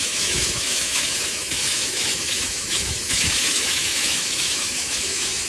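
A dog sled sliding over snow behind a single pulling dog: a steady hiss with irregular low bumps, starting suddenly.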